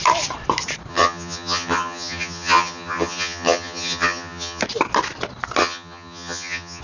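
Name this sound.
pickleball paddle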